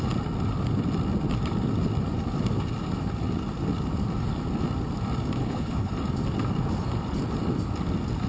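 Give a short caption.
Low, steady rumble of wind and road vibration from a bicycle riding on wet pavement, picked up muffled through a handlebar-mounted GoPro's waterproof housing.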